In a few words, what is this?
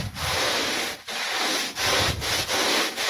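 scrub brush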